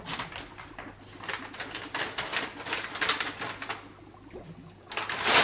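Brown paper bag crinkling and rustling as it is handled and pulled open, in irregular crackles that grow denser and louder about five seconds in.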